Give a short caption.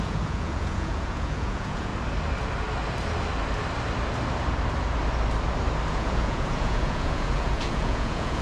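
A vehicle running steadily: a constant low engine rumble under an even rushing noise.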